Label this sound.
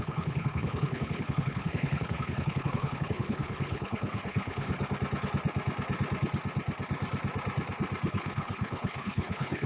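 boat engine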